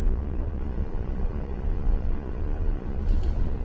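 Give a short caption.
Car driving along a road: a steady, low road and engine rumble, with a few faint ticks.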